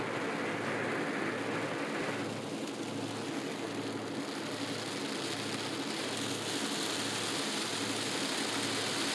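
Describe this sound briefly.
Road noise inside a moving car in the rain: steady tyre and engine sound with rain hissing on the windshield and roof.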